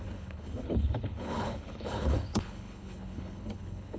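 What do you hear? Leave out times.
Scattered clicks and knocks of a kayak's foot-pedal slide and rudder steering cables being handled and threaded through.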